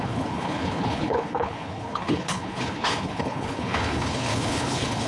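Tiger prawns sizzling in a frying pan as sambal chili paste is scraped in from a bowl and stirred, with a few sharp clicks and knocks of spatulas against the pan and bowl. The sizzle grows louder about three and a half seconds in.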